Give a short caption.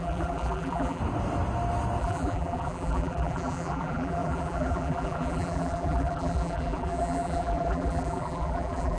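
Odakyu 8000 series electric train running at speed, heard from the front cab.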